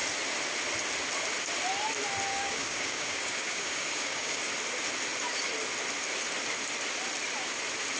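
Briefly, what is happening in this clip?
Heavy typhoon rain falling steadily on leaves, ground and puddles, an even hiss that does not let up.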